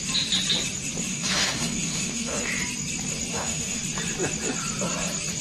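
Night insects chirring steadily, a high, fast-pulsing trill, with a single brief knock about a second in.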